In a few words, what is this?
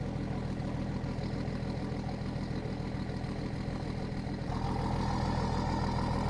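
diesel engine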